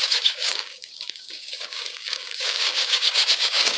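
Disposable plastic gloves crinkling and rustling in quick, rhythmic strokes as hands work hair dye through wet hair. The strokes ease off briefly about a second in, then pick up again.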